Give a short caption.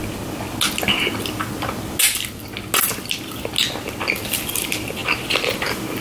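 Close-miked eating sounds: chewing a breaded chicken nugget, with wet lip and finger-licking smacks heard as a string of sharp clicks.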